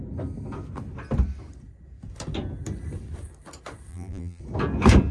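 Fifth-wheel trailer's rear slide-out storage tray being worked by hand on its rails, giving a string of knocks and rattles. There is a sharp knock about a second in and the loudest thud about four and a half seconds in.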